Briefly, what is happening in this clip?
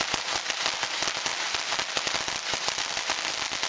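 Weco 'Ocean of Lights' firework fountain burning.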